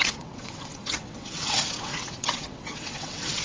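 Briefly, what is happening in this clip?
Hands pushing down risen yeast bread dough in a stainless steel mixing bowl after its first rise, a run of short irregular crackles as the dough is pressed and pulled.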